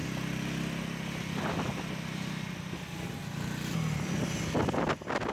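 Motorcycle engine running at a steady cruising speed, heard from the rider's seat. Wind buffeting the microphone grows loud about four and a half seconds in.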